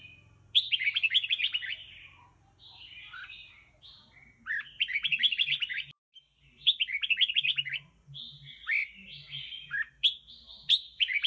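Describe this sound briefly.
Red-whiskered bulbul singing.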